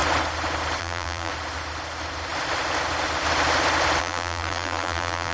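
Ocean surf breaking on a beach: a steady wash of water that swells as a wave breaks about four seconds in, then eases back.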